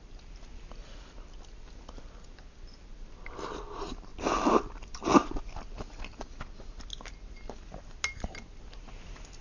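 A person eating instant ramyun noodles close to the microphone: two or three loud slurps a little under three and a half to five seconds in, with chewing and small mouth clicks around them.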